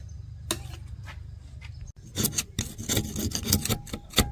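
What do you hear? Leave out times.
Repeated rough scraping and rubbing strokes on the dirty casing of an old electric wood planer as it is cleaned by hand.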